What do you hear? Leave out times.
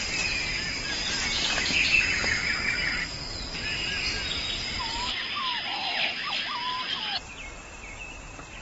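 Bird chirps and twittering over a steady high, insect-like whine and hiss.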